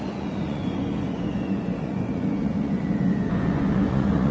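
Sports car engine running with a deep, steady drone that grows louder toward the end, over a faint high whine slowly falling in pitch.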